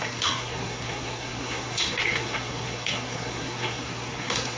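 A few faint, scattered clicks of eating: quiet mouth sounds while chewing mussels, and shells shifting in the glass dish as fingers pick through it.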